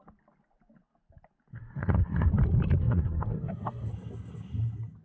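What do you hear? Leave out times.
Scuba diver breathing through a regulator underwater.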